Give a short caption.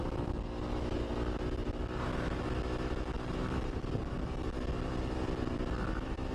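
Beta 500 RS single-cylinder four-stroke engine through an FMF PowerCore 4 exhaust, accelerating hard.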